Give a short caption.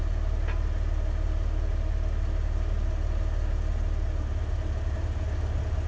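Off-road vehicle's engine idling steadily while the vehicle stands still.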